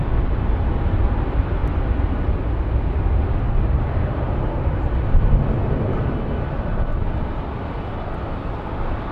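Jet engines of a Southwest Airlines Boeing 737 rolling along the runway: a steady low rumble with a broad rush over it, easing slightly in the last couple of seconds.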